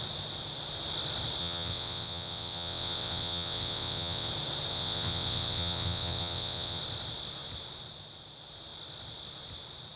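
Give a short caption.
Insects chirring in a summer meadow.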